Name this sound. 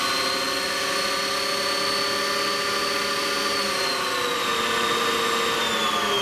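electric motor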